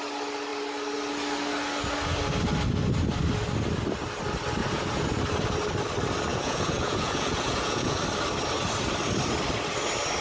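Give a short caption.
Cooling fans of a dual-Xeon PC running at full speed with a steady, loud rush of air, because the temperature sensor is removed.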